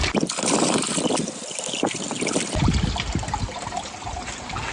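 Stream-fed water trickling from the spout of a stone fountain, with a few sharp clicks about two seconds in.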